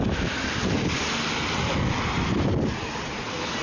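Wind buffeting the microphone in irregular gusts, over the hiss of traffic passing on a wet road.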